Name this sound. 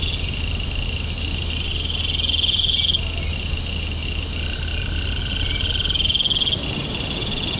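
insects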